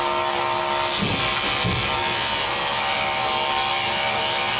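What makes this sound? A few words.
hair clippers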